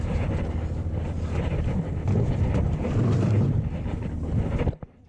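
Wind buffeting the microphone on a small boat, a steady low rough noise that surges louder about three seconds in. It cuts off abruptly near the end.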